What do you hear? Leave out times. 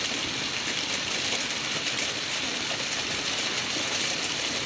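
Heavy fall of small hailstones pelting a swimming pool's water, paving and palm fronds, a steady dense hiss.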